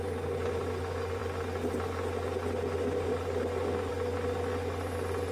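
Warco metal lathe running with a steady hum and rattle while the end of a steel grub screw in the chuck is faced off to shorten it. A single sharp tick about one and a half seconds in.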